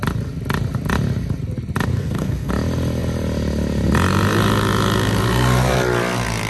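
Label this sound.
ATV engine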